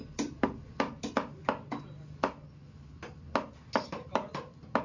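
Butcher's cleaver chopping mutton on a chopping block: a quick, uneven run of sharp chops, about three or four a second, with a short pause in the middle.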